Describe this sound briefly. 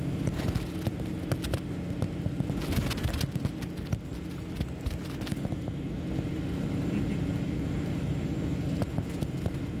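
Log truck's diesel engine and road noise droning steadily, heard inside the cab while driving.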